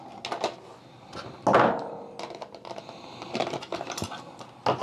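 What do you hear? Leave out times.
Stiff clear plastic blister pack of laptop RAM being cut and pried open, with sharp plastic cracks and clicks.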